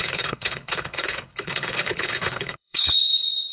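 Typewriter keys clacking in a quick run of keystrokes, then a single bell ding about two and a half seconds in that rings on and fades.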